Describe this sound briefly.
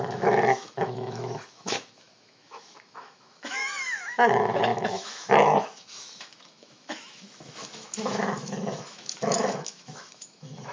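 Two dogs play-fighting, growling in repeated short bursts.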